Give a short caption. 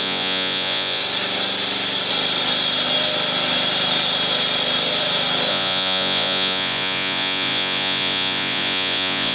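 Walk-behind floor saw cutting wet concrete: the blade grinding steadily in the cut over the steady running of the saw's single-cylinder engine.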